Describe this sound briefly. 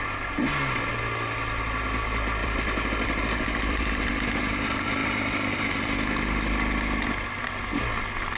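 2012 KTM 300 XC-W two-stroke single-cylinder dirt bike engine under way, its note rising and falling as the throttle opens and closes.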